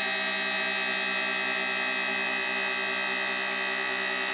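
Electric-hydraulic lift on a homemade bandsaw sawmill running with a steady buzzing whine while the saw head is set for a 4-inch cut. It cuts off sharply near the end.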